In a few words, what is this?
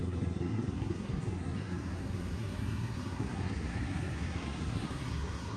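vehicle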